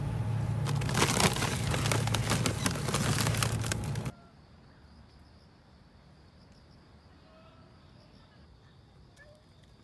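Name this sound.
handling noise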